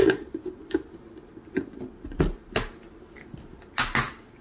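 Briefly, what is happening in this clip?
Hard plastic food container being handled: scattered sharp clicks and knocks as its snap-lock lid is unclipped and lifted and its strainer basket is raised from the liquid and set back.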